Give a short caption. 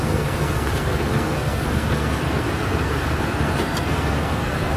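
Truck running, its engine and road noise heard from inside the cab as a steady low drone.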